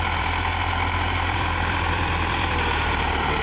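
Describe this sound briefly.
Farm tractor's diesel engine running steadily while it pulls a laser land-leveller blade through dry soil.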